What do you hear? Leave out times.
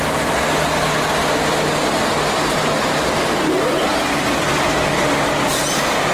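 Freight train passing close by: a GE D9-44CW diesel locomotive's engine goes past.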